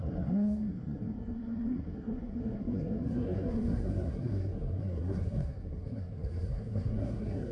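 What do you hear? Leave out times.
SkyTrain car running on its elevated guideway, heard from inside at the front.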